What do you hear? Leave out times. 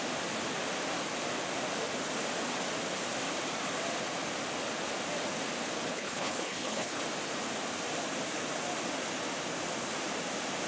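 Hedge Creek Falls pouring into its plunge pool, a steady rush of falling water running high with mountain snowmelt runoff.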